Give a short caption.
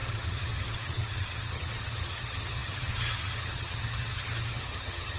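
Wind buffeting the microphone in a heavy, uneven low rumble, over the steady hiss of surf breaking on a sandy beach.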